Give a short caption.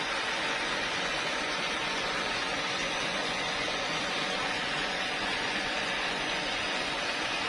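Band sawmill's drive running steadily.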